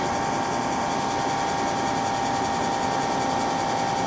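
Hardinge Conquest T42SP CNC lathe running steadily: an even mechanical hum with a steady high whine. It is very quiet and smooth, which is taken as the sign of a well-maintained machine.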